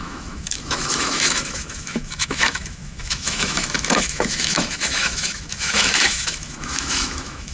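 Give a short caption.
Handling noises: soft rustling and scraping.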